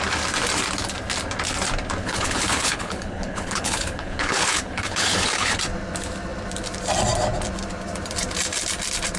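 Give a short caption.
Plastic and paper food packets crinkling and rustling as they are handled and opened, with scattered small clicks and taps.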